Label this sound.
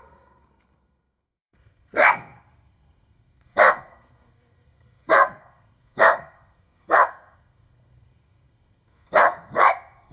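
dog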